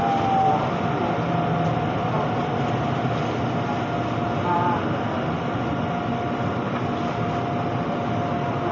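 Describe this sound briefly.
Korail Gyeongchun Line electric commuter train heard from inside as it brakes to a stop at a station.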